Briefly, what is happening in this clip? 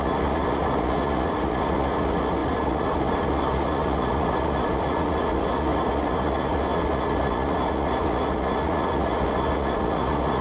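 Diesel locomotive standing with its engine idling close by: a loud, steady engine noise with a constant high whine over it.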